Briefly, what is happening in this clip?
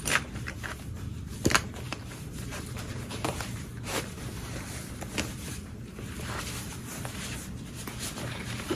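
Zipper on a fabric foldable duffle bag's pocket being worked open and closed, with rustling and handling of the bag's fabric and a few sharp ticks.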